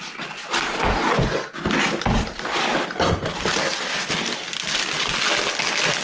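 Bubble wrap crinkling and cardboard packaging rustling as a shipping box is unpacked by hand, with several sharp knocks of cardboard against cardboard or the table.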